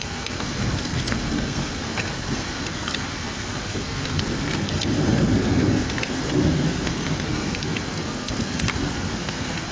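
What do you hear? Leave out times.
Steady rain hissing and pattering.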